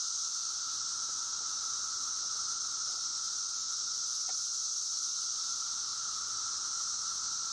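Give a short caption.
Loud, steady chorus of periodical 17-year cicadas (Brood XIII) in the trees.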